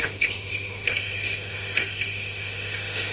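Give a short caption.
Loose rock and grit clicking and knocking in small irregular taps and scrapes, about a dozen.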